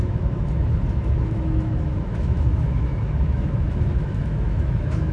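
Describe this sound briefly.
Chiba Urban Monorail suspended car running, heard from inside the front cab: a steady low rumble from its rubber-tyred bogies in the overhead track beam.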